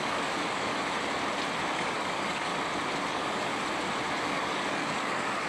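Heavy rain pouring steadily, an even continuous hiss.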